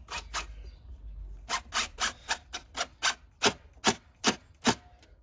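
Cordless DeWalt impact driver driving a screw through composite decking trim into the support bracket in short trigger bursts: two near the start, then about three a second, the last few loudest as the screw seats flush.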